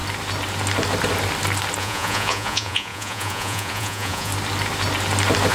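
White bread slices deep-frying in oil on high heat in a steel kadhai: a steady sizzle, with a few sharp clicks scattered through it.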